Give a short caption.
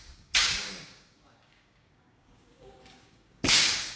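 Bamboo shinai striking kendo armour in sparring.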